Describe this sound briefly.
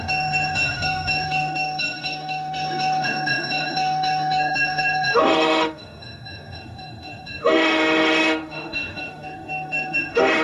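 Alco Century diesel locomotive blowing its horn for a grade crossing: three short blasts.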